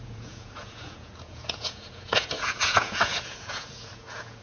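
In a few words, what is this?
paper pages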